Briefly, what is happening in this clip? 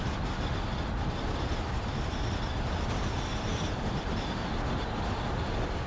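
A car driving at speed, its engine and tyres making a steady low rumble of road noise.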